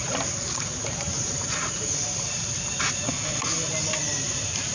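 Steady high-pitched insect buzz in forest, with a few soft clicks and one sharp click about three and a half seconds in.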